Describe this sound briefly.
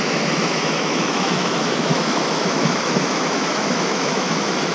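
Small woodland waterfall and stream cascade rushing steadily, a constant water noise.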